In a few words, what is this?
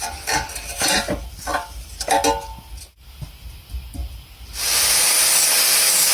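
electric drill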